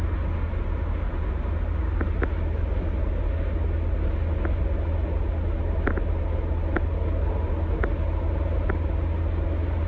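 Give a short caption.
Steady low rumble of a car's road and engine noise at highway speed, heard from inside the car.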